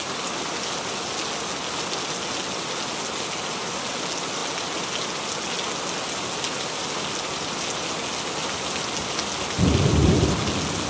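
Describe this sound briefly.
Steady rain falling.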